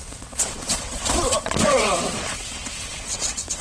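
Quick footsteps on snow, then a single loud thud a little under halfway through as a grip-taped snowskate deck is dropped onto the snow and jumped onto, with a short vocal exclamation around it.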